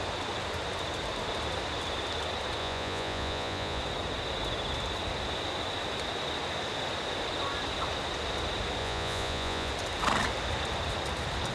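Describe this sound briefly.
Horse trotting on a lunge line over a sand arena: soft, muffled hoofbeats under a steady high-pitched hum.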